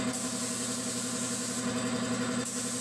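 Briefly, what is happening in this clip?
Air compressor motor running steadily, under the hiss of a gravity-feed paint spray gun. The spray hiss stops briefly several times.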